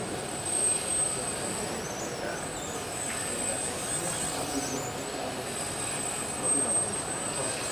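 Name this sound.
robot arm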